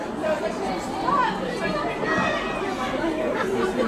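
Several voices calling and chattering on and around a football pitch, with no clear words, over steady open-air background noise.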